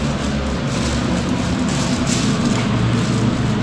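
Steady low rumble and running noise of a moving vehicle, even throughout.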